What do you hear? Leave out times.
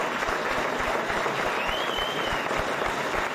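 A large audience applauding steadily, a dense mass of many hands clapping.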